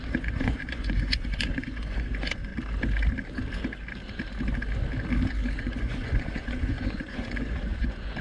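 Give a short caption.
Mountain bike riding along a dirt singletrack: a steady low rumble of wind on the microphone and tyres rolling on dirt, with scattered clicks and rattles from the bike over bumps.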